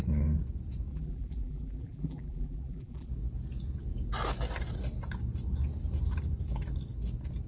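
A man chewing tater tots with wet mouth sounds and small clicks, a steady low hum underneath, and a brief louder crackle near the middle.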